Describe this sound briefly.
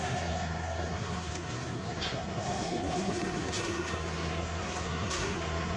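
Dump truck's diesel engine running in a steady low rumble as the truck moves slowly past, with some light rattling and clicks over it.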